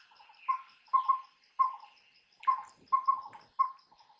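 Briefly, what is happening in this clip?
Collared owlet (collared pygmy owl) calling.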